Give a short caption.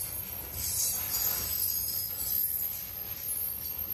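Freight train rolling slowly past: a steady low rumble of steel wheels on the rails.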